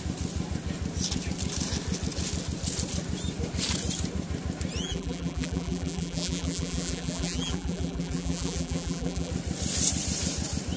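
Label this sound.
guinea pig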